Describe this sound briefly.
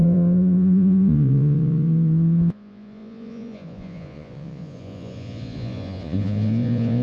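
Rally car engines on a gravel stage, running hard: a car accelerates past, its engine note climbing and dropping at an upshift.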